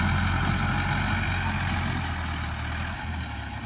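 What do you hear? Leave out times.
Farm tractor engine running steadily as it pulls a rotary mower through the grass.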